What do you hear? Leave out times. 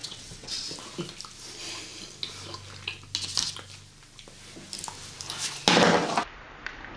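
Close-miked chewing of chocolate eggs, with wet mouth smacks and small clicks and knocks of candy and fingers on paper plates.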